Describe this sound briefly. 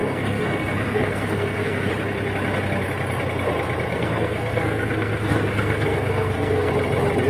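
Fiat 480 tractor's three-cylinder diesel engine running steadily as the tractor is driven, heard from the driver's seat.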